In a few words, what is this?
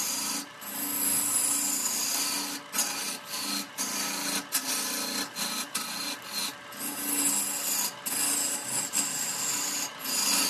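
wood lathe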